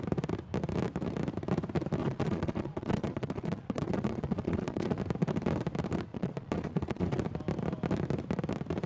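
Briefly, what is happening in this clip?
Fireworks finale barrage: aerial shells bursting in rapid succession, the booms and crackles overlapping into a continuous, loud din with hardly a break.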